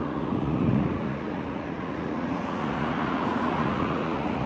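Steady wind noise on the microphone of a bicycle-mounted action camera while riding, mixed with road traffic, which swells briefly around the middle.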